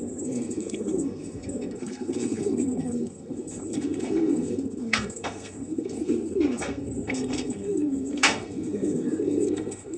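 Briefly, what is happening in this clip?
A flock of domestic pigeons cooing continuously, many birds overlapping in a low, wavering chorus. Occasional sharp clicks and taps come through it.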